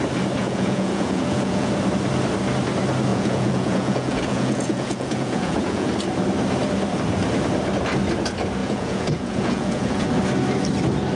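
Water-ride boat being carried up the lift hill: the lift mechanism runs with a steady low hum under a continuous rattle and clatter, with scattered sharp clicks.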